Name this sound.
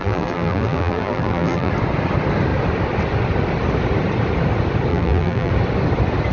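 waterfall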